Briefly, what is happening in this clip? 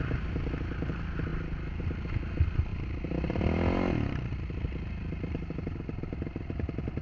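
Dirt bike engine running as the bike is ridden over a rocky riverbed, heard from the rider's helmet.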